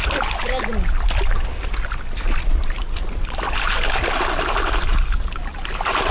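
Shallow seawater splashing and trickling over wet sand as feet and hands move through it, with many small splashes and a steady low rumble underneath.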